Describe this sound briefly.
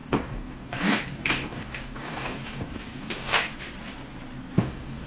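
Cardboard hockey card box being opened and handled by hand: a run of scrapes, slides and short knocks of cardboard.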